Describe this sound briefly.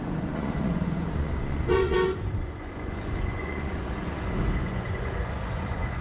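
Semi-truck diesel engines running as big rigs drive past.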